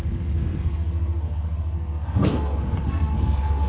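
Excavator's diesel engine running with a steady low drone while it breaks up a concrete building, and one loud crash of demolition debris about two and a half seconds in, followed by a thin steady whine.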